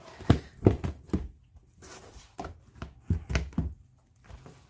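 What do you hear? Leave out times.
Coffee-soaked paper pages being handled by hand in a plastic tub.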